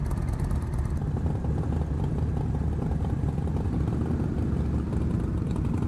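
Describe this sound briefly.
Motorcycle engines idling steadily, several bikes together.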